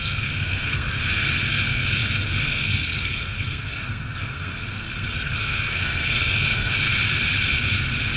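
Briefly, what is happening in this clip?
Wind from paragliding flight buffeting the camera microphone as a low rumble, with a steady high whistle over it.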